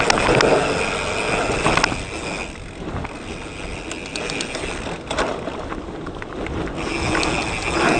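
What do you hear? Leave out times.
Mountain bike riding on a dirt trail.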